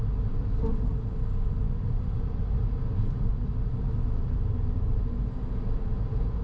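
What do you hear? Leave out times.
Car driving, heard from inside the cabin: a steady low engine hum over road and tyre rumble.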